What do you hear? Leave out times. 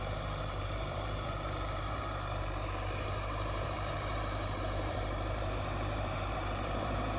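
Sonalika Tiger 55 DI tractor's four-cylinder diesel engine running steadily under load while pulling a tine cultivator through soil, holding its pace without bogging down.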